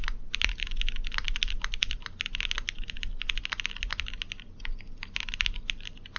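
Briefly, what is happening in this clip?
Typing on a Keychron Q3 aluminium-plate, gasket-mount keyboard with lubed Cherry MX Black Hyperglide linear switches and Drop DCX Modern Dolch keycaps: runs of quick keystrokes broken by a few short pauses.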